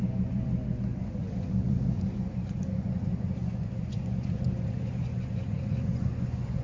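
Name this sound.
car engine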